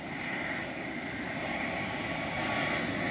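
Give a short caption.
Twin-engine jet airliner on final approach, passing low overhead to land.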